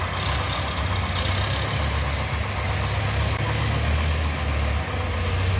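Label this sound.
tractor engine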